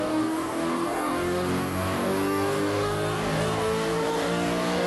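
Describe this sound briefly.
BMW E92 M3's S65 V8 on a chassis dyno, breathing through an X-pipe, Gruppe M intake and Tubi exhaust.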